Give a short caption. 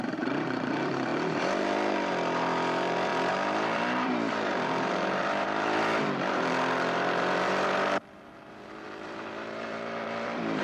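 Dirt bike engine revving hard on a steep hill climb, its pitch rising and falling over and over with the throttle.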